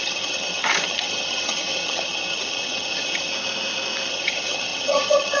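Sharp click of a small plastic model-kit part on its sprue, about half a second in, followed by a lighter click. Under it a steady faint hiss and hum.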